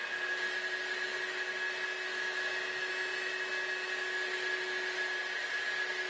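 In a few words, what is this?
shop vacuum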